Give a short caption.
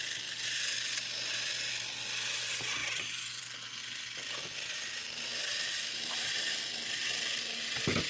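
Small electric motor and gears of a motorized Thomas Wooden Railway Lady toy engine running steadily with a whirring sound, its wheels driven.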